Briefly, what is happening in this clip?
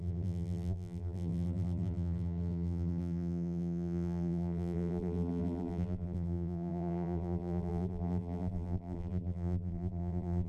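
Turbocharged Mazda MX-5's four-cylinder engine at full effort, heard from inside the cabin. The revs climb hard, dip briefly at a gear change and climb again.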